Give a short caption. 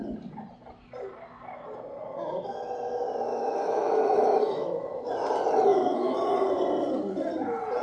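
Howler monkeys howling.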